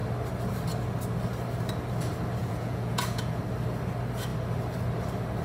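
Fingers pressing and pleating pie crust dough into a metal muffin tin: faint scattered clicks and soft rustles, the clearest a little past two and a half seconds in, over a steady low hum.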